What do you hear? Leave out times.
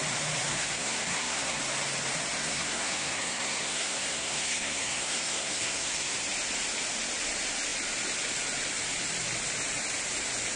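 Artificial waterfall pouring down a rock wall into a small stream that cascades over rocks: a steady, unbroken hiss of falling and splashing water.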